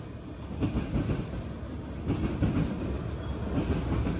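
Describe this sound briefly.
CSX freight train's cars rolling past, the wheels clacking over rail joints in a regular rhythm.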